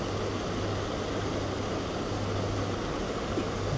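A steady low machine hum under even, continuous noise.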